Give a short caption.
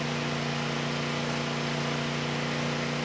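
Stanley CH7 chipper shredder's 270 cc single-cylinder engine running steadily at constant speed with no load, on its first start-up, turning the heavy cutting flywheel, which has no clutch to disengage it. It runs evenly, the sign of a healthy first start.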